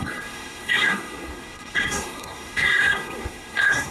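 Five short, high-pitched calls in a row, the longest and loudest about three seconds in.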